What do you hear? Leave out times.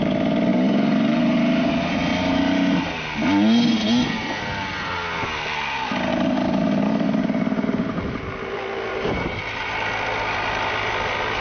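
Kawasaki KDX220 dirt bike's two-stroke single-cylinder engine revving up and down repeatedly as the bike is ridden, with stretches of steady throttle in between.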